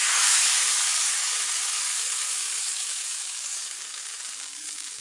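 Hot tempering oil (tadka) with asafoetida, cumin, fenugreek seeds, black mustard seeds and red chilli poured over a bowl of sambar, sizzling loudly at first and slowly dying down. A short knock near the end.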